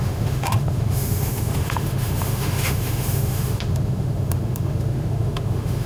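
Steady low room hum, with a handful of light clicks and taps scattered through it as a laptop is worked at a lectern.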